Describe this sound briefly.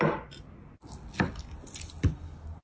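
A series of irregular knocks and clatters of kitchen utensils and serving ware being handled: about a dozen sharp strikes at uneven intervals, some ringing briefly.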